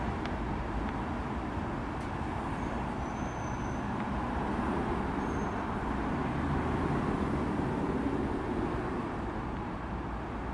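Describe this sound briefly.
Enterprise passenger train pulling out, its diesel locomotive at the far end hauling the coaches away while wheels run over the rails.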